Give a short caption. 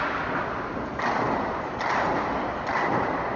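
A group of dancers stamping in unison in wooden clogs on floor mats: strikes come in clusters with short pauses between.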